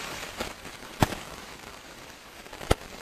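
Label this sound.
rain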